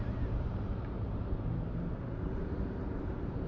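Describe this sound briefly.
A motor running with a steady low hum over wind and water noise.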